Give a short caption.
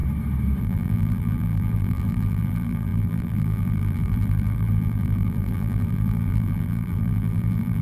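Renault Clio Williams Group A rally car's four-cylinder engine idling steadily, heard from inside the stripped cabin.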